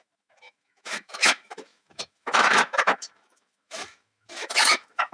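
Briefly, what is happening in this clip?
Carpentry work on pine battens: a string of short, irregular knocks and clicks as the wood is handled on a tiled floor.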